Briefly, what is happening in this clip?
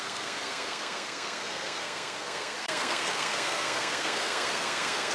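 Greer Spring's outflow rushing fast over rocks in its spring branch: a steady sound of whitewater.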